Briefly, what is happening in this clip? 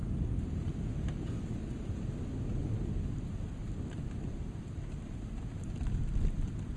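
Heavy rain pouring down through a thunderstorm.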